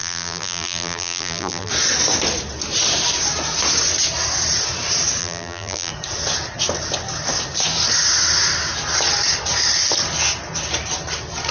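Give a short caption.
Floor squeegee swishing and scraping unevenly over a wet stone floor, with scattered small clicks and shuffling steps.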